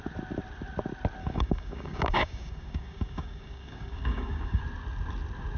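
Eufy RoboVac 30C robot vacuum with a low motor hum, scattered light knocks, and one louder brief thump about two seconds in.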